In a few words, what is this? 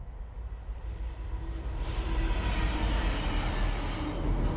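freight train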